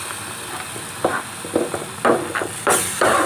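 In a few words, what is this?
sizzling milk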